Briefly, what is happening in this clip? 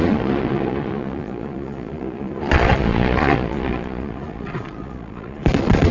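Aerial fireworks display.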